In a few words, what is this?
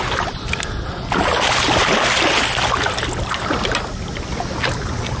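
fish splashing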